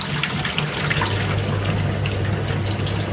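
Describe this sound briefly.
Samsung top-load washing machine running a towels cycle: a steady low motor hum as the drum turns, with drain water pouring and trickling into a steel sink.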